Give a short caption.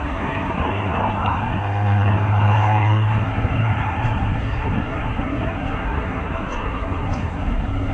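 Road traffic on a wide multi-lane city road: passing cars in a steady rush.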